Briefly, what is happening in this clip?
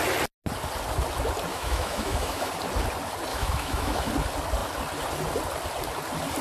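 Shallow stream running over rocks close to the microphone.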